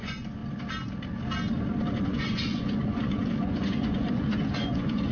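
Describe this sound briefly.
Metalworking workshop noise: sharp clanks and knocks of metal on metal over a low machinery hum.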